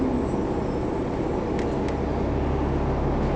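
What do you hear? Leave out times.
A 2011 New Flyer D60LFR articulated diesel bus under way, heard from inside.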